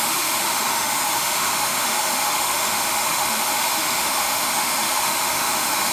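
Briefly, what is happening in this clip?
Handheld gas torch burning with a steady hissing rush, its flame held on a seized driveshaft joint to heat it loose.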